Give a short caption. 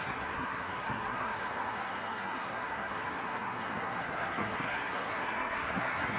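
Boeing 777 jet airliner on final approach, flying low overhead.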